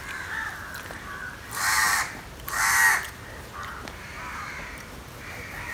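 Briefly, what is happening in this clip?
Birds calling.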